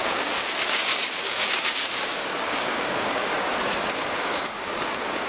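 Close-up rustling and crackling of a dry grass tinder bundle being worked by hand, then thin papery bark being torn into strips to ready a fire. Crisp, irregular crackles, thickest from about one to two and a half seconds in.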